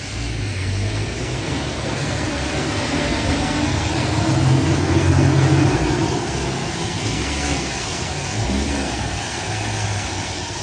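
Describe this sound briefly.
Steady rain hiss with a car driving past on the wet street.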